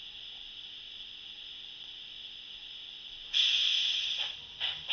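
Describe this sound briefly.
Sampled steam-locomotive sound from an ESU LokSound 3.5 decoder through the small capsule speaker of a Regner Kathi model field-railway loco.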